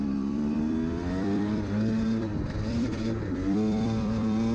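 TM 250EN two-stroke enduro motorcycle engine revving up and down under repeated blips of throttle, its pitch rising and falling several times.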